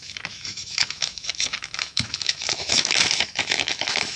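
Sheet of lined notebook paper being folded and creased by hand: irregular rustling and crinkling, busiest in the last second and a half.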